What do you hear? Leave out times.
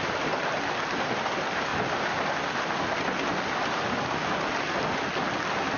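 Torrential downpour in a violent storm: a dense, steady hiss of rain pelting down without letup.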